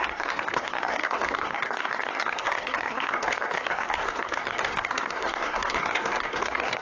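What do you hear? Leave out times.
A roomful of people clapping in sustained applause, many rapid overlapping claps that hold steady throughout.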